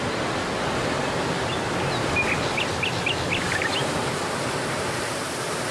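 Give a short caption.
A steady rushing ambient noise with no distinct source.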